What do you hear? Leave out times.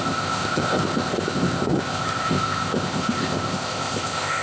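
Boat engine running at a steady speed.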